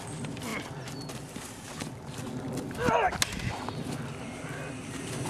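Prop lightsaber duel: low rustling movement throughout, a short vocal sound about two and a half seconds in, and a single sharp clack of the prop blades striking just after it.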